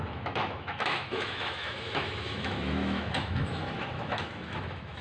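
Irregular plastic clicks and knocks from a handheld phone mount being handled and adjusted, about seven in all, over steady background noise.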